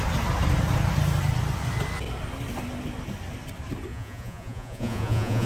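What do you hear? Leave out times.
Road traffic running steadily.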